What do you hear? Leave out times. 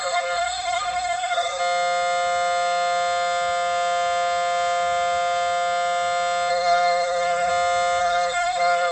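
Federal Signal Model 5T tornado siren sounding a steady alert tone at full speed during a test: two steady tones together in a chord, holding pitch and level without rising or falling.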